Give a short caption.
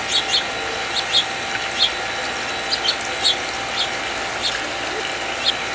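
A steady rushing hiss.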